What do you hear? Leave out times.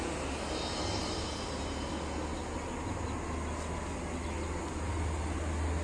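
Steady low drone of engine traffic.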